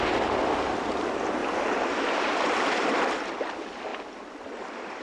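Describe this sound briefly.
Sea waves washing.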